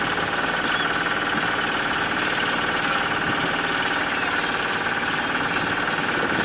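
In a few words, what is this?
boat engine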